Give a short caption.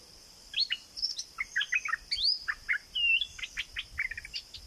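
Stripe-throated bulbul singing a long, fast run of short, varied chirping and whistled notes.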